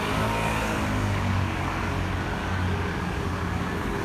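Road traffic with a motor vehicle's engine running close by: a steady low hum over a wash of street noise.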